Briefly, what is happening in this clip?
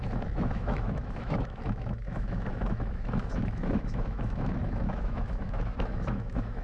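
Steady low rumble of wind buffeting the microphone, with frequent knocks and rattles, as from a mountain bike ridden over rough ground.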